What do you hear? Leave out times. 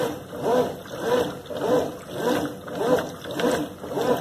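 Consul Maré CWL10 top-loading washing machine agitating a soapy load of cleaning cloths.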